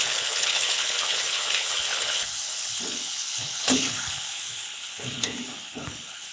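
Deep-frying: a coconut-filled maida-dough pastry sizzling in hot oil, the sizzle slowly dying down as the golden-brown pastry is lifted out. A metal slotted spoon clicks and knocks against the pan a few times, loudest about three and a half seconds in.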